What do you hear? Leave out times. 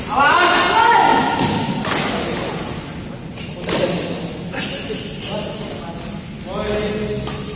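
Badminton rally.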